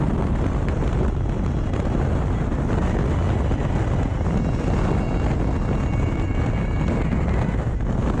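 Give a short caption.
Steady, loud wind rushing over the microphone on top of the road and engine noise of an Indian Chieftain V-twin motorcycle cruising at highway speed.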